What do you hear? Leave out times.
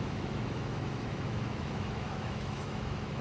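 Steady low rumble of engine noise, level and unchanging throughout, with no rise or fall in pitch.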